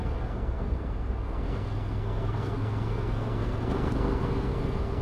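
Yamaha Ténéré 700 motorcycle's parallel-twin engine running steadily under way, its note swelling slightly about four seconds in.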